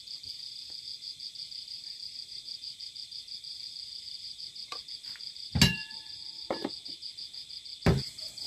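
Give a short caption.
Insects chirping in a steady, even high-pitched pulse.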